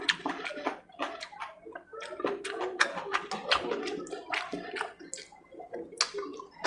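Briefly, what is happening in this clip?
Close, wet eating sounds: fingers squishing and mixing khichdi rice on a steel plate, and chewing with many small irregular clicks and smacks.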